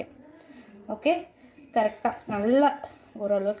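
A woman speaking, after about a second of quiet.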